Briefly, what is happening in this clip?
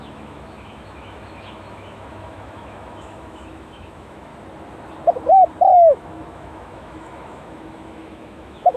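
Spotted dove cooing.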